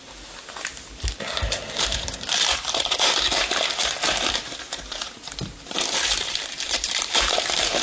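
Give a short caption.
Foil wrappers of 2019 Panini Stars & Stripes Baseball card packs being torn open and crinkled by hand.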